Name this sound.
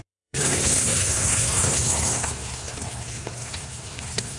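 running water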